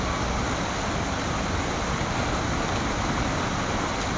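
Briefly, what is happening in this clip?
Steady rain falling on tree leaves, an even, unbroken hiss.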